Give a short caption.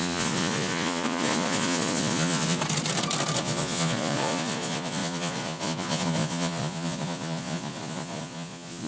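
Automatic car wash heard from inside the car: water spraying and brushes washing over the windshield and body, over a steady low machine rumble.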